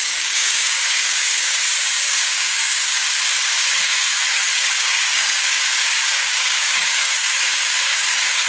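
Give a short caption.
Leafy greens (saag) frying in hot oil with onion and garlic in an iron wok.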